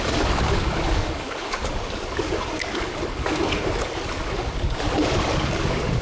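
Steady rush of river current flowing under a bridge, with wind rumbling on the microphone and a few light clicks.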